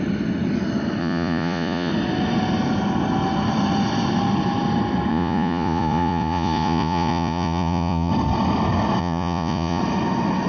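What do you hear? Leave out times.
Eurocopter AS350 B3 helicopter running on the ground, its turbine and rotor droning with a whine that slowly rises in pitch as it spools up before lift-off.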